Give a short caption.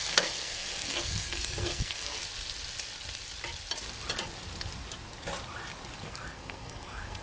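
Bacon strips sizzling on a Blackstone flat-top griddle.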